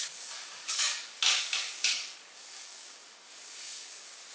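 Long knotless braids swishing and brushing against clothing as they are flipped: four short rustles in the first two seconds or so, then only faint rustling.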